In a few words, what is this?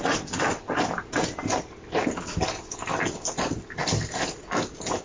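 footsteps on gravel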